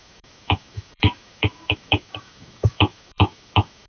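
About a dozen faint, irregularly spaced taps of a stylus on a tablet as handwriting is written.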